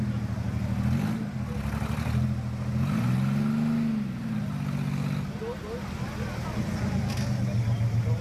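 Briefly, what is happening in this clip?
Engine of a lifted off-road 4x4 SUV pulling at low speed as it crawls through and climbs out of a dirt pit, its note rising and falling in repeated revs, with a few sharp knocks along the way.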